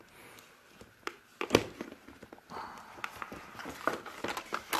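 Hands handling a smartphone and its rigid cardboard box: a few sharp taps and knocks, the loudest about one and three-quarter seconds in, then a run of light clicks and rustling of the box.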